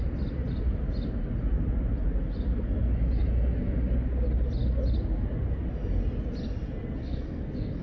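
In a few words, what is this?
ambient rumble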